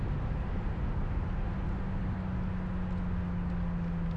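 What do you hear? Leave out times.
Ferrari GTC4Lusso V12 with a Capristo exhaust cruising along the road, its engine drone mixed with heavy wind and tyre rush on the outside-mounted camera.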